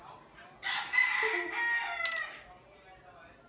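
A rooster-like crow: one long call lasting about a second and a half, held on a high note and then falling away, with a short sharp click near its end.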